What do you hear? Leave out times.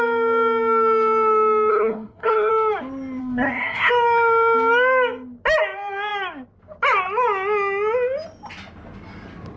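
Four-month-old Giant Schnauzer puppy howling.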